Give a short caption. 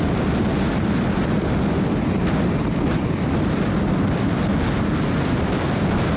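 Honda VTX motorcycle's V-twin engine running at a steady road speed, mixed with loud, steady wind rush on the microphone.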